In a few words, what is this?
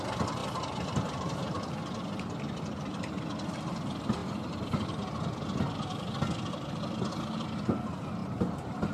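train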